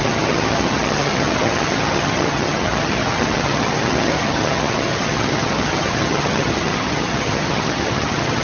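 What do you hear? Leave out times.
The Aare river rushing through a narrow rock gorge.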